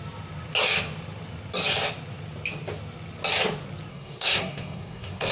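Spatula scraping and tossing noodles and vegetables against a metal pan, in short strokes about once a second, six in all.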